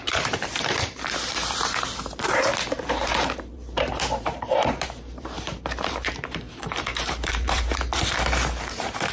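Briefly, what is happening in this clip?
Clear plastic zip bags and wrapped food packets crinkling and rustling as they are handled and moved about, in irregular bursts.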